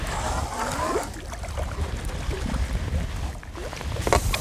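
Water splashing as a hooked bream is drawn into a landing net at the bank, with a louder splash about four seconds in, over a steady low rumble.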